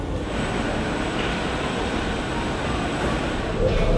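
Steady rushing noise inside a moving cable car gondola, even and unchanging.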